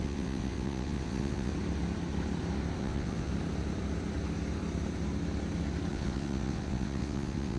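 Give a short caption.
Two walk-behind concrete power trowels ("helicopters") running steadily, their small petrol engines droning at a constant speed as the spinning blades finish fresh concrete.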